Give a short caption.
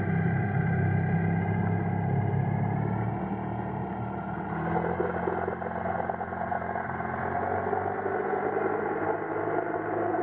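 Boat engine heard through the water by an underwater camera.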